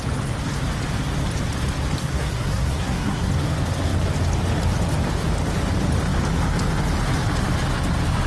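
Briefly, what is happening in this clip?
Steady rain falling on a wet road, lawn and shrubs, an even hiss of drops.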